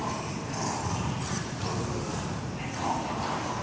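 An adult Staffordshire Bull Terrier and his puppy growling steadily as they play tug of war, with paws scuffling on a rubber floor mat.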